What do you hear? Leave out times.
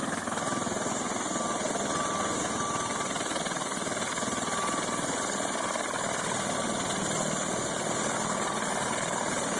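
MV-22 Osprey tiltrotor taxiing with its nacelles upright, its two turboshaft engines and proprotors running as a steady, loud drone.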